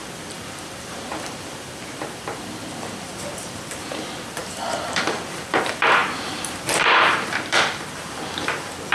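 Handling noise of a plastic extension-cord plug and multimeter probe leads on a wooden tabletop: quiet at first, then about seven short, sharp clicks and knocks in the second half, the loudest a little after six and a half seconds in.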